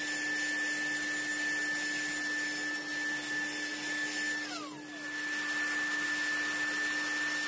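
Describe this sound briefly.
Small cordless handheld vacuum running with a steady high-pitched whine as its nozzle works over a leather bag's suede lining.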